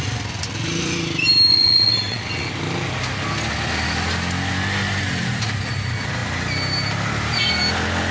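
Vehicle engine running steadily, heard from inside the cabin while driving in traffic, with engine sound rising and falling twice.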